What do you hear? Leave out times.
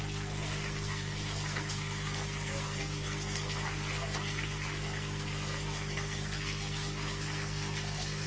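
Steady low hum with a faint, trickling, water-like hiss above it.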